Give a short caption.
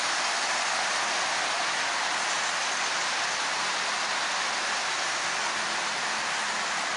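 Several Marx toy trains running at once on three-rail tinplate track: a steady rushing noise of metal wheels on the rails and the locomotive motors, even and unbroken throughout.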